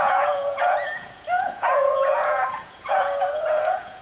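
Beagles baying on a rabbit's trail: three long, drawn-out bawls in a row, each dipping in pitch and then holding.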